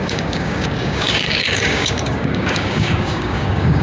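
Rescue rope being hauled through a rope-grab and pulley haul system: scattered sharp clicks and a brief rasp of rope about one and a half seconds in, over a steady outdoor background.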